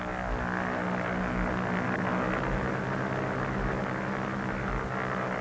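Propeller airplane engines droning steadily.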